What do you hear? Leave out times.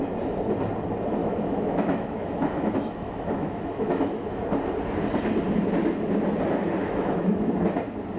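Meitetsu 3500 series electric train running, heard from the driver's cab: a heavy rumble with rail-joint clicks, carrying the abnormal noise that the uploader cannot identify.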